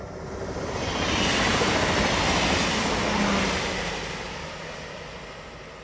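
Two coupled ÖBB Cityjet electric multiple units passing close by on the main line: a rushing wheel-and-rail and wind noise that swells over about two seconds, peaks, then fades away as the train recedes.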